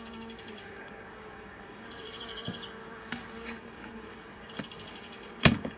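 Honey bees buzzing steadily around an open hive, with a few light clicks and one sharp knock near the end as frames are worked in the hive box.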